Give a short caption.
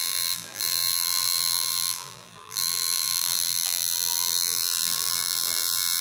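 Electric tattoo machine buzzing steadily as its needle works into skin.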